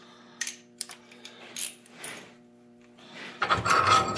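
Light metallic clinks of hand tools and bolts being handled, a few separate taps in the first half, then a busier, louder spell of metal clattering from about three and a half seconds in.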